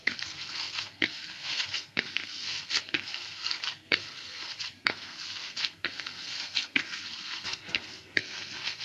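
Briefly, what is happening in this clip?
Hands kneading raw minced meat mixed with parsley, grated onion and harissa in a plastic bowl.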